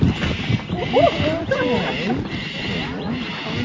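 Kangaroos hopping over dry dirt: a run of soft thumps, with people's voices in the background.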